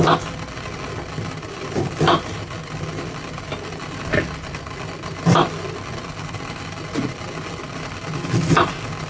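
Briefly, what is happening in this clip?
Kitchen knife cutting broccoli florets on a wooden cutting board.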